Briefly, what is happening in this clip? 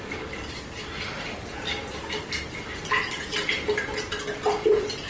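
Used engine oil mixture sloshing in a glass conical flask that is being swirled by hand to mix in the added chemicals, with irregular small splashes.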